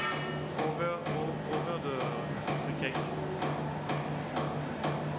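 Traditional vertical champagne press running under pressure: a steady low hum with an even mechanical knock about twice a second.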